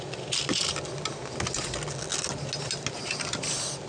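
Scattered light taps and clicks of a thin PEI plastic sheet being handled and set against a steel straight edge on a cutting mat, with a brief soft rustle near the end.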